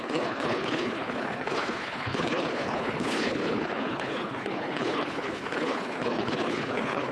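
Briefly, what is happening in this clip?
Fireworks going off: a dense, continuous run of bangs and crackles with no break.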